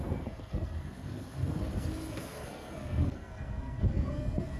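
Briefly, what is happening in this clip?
Mitsubishi Triton ute's engine revving hard while the ute is bogged in soft beach sand.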